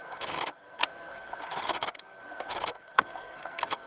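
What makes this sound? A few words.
cordless drill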